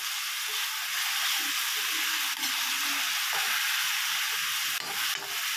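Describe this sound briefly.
Chicken pieces with garlic and onion sizzling in hot oil in a metal wok as they are stir-fried: a steady frying hiss with scattered scrapes and knocks of a metal spatula against the wok.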